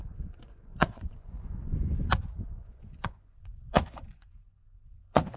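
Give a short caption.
Axe chopping firewood.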